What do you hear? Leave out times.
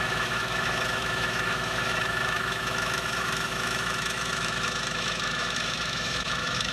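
Engine of a ride-on vibratory plow (pipe puller) running steadily.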